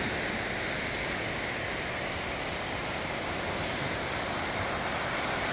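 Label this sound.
ocean surf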